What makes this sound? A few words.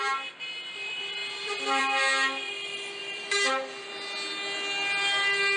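truck horn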